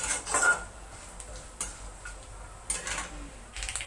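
Steel spatula scraping and tapping against an iron kadai while cashew nuts are stirred in hot ghee: irregular clinks and scrapes, the loudest about half a second in with a brief metallic ring, and a quick cluster near the end.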